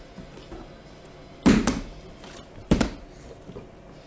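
Plastic water bottle being flipped and hitting a hardwood floor: two loud knocks about a second apart, with a softer tap between them.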